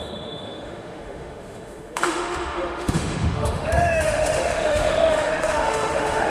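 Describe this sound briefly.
Volleyball play in an echoing sports hall: spectators' and players' voices throughout, with ball strikes.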